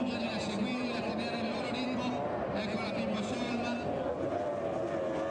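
Formula 2 racing powerboats' outboard engines running flat out as the boats pass, a continuous high drone whose note steadies in the second half. A voice, likely a loudspeaker commentator, talks over the engines.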